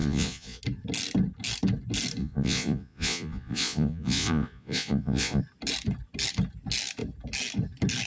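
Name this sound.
ratchet wrench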